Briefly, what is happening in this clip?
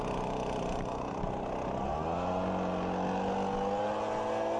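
Small gasoline engine of lawn-care equipment running steadily. Its speed sags and climbs back up several times.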